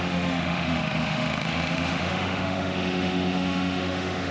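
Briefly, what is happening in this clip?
A John Deere Z970R zero-turn mower's engine running steadily while mowing.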